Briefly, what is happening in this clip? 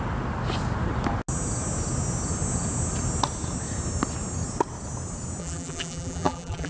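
Tennis rally on an outdoor hard court.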